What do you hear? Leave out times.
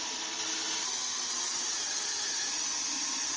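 Cordless drill/driver running under load, driving screws into the plywood frame of a 3D printer, its motor pitch shifting as the load changes.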